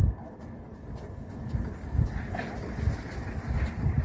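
Wind buffeting the microphone outdoors, an uneven low rumble that gusts up and down, strongest at the very start.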